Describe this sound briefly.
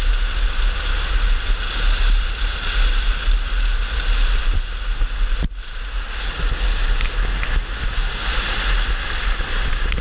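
Wind buffeting the rider-mounted camera's microphone during a fast downhill run on a drift trike, over the steady hiss and rumble of the trike's wheels on asphalt.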